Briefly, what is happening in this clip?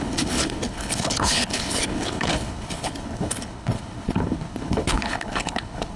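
A stack of cardboard baseball cards being handled: scattered light clicks and rustles as the cards are squared up and shifted between the hands.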